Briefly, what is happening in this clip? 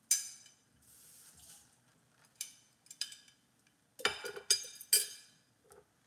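Kitchen handling noises.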